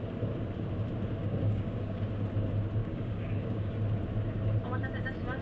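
Running noise inside an E257-series electric limited express car at speed: a steady rumble of wheels on rail with a low hum.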